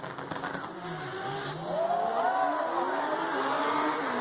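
Two drag racing cars launching and accelerating hard down the strip side by side. Their engine pitch climbs, drops and climbs again as they shift, and the sound gets louder about two seconds in.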